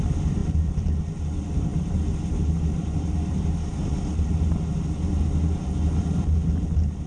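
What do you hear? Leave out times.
Steady low rumble of a ride along the road, a continuous low hum with noise above it.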